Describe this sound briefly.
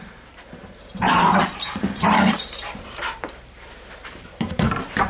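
Terrier growling and barking in play.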